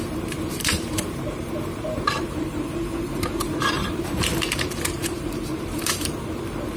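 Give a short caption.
Handling noise: scattered small plastic clicks and taps as a black plastic SMD tape holder part is turned in the hands and laid on the desk, and self-adhesive dots are picked off their backing sheet.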